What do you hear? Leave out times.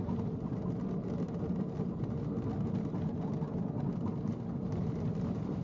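Roller coaster with wooden cars running at speed along its steel track, making a loud, steady rumble.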